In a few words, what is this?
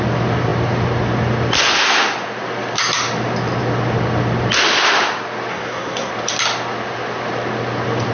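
rifle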